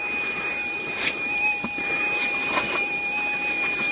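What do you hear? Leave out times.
Minelab SDC 2300 metal detector holding a steady, high-pitched threshold tone, with scattered scrapes and clicks of dirt and gravel going into a plastic gold pan.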